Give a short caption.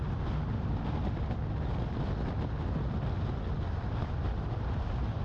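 Car driving at a steady speed: a steady low engine hum with road and wind noise, heard through a camera mounted on the outside of the bonnet.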